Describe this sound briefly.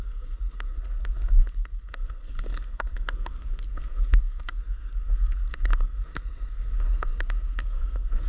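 Wind buffeting an action camera's microphone on a paddleboard at sea, with many irregular sharp ticks of water drops striking the camera housing.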